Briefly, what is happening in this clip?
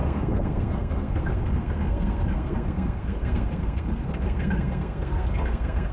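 Old car's engine running as the car drives, heard from right on the hood.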